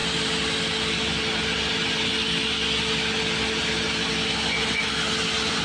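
Tractor diesel engine running steadily, heard from the driver's seat, with a louder surge near the end.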